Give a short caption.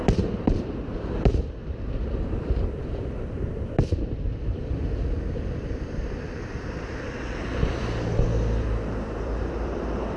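Aerial firework shells bursting in a city fireworks display: sharp booms at irregular intervals over a steady low rumble.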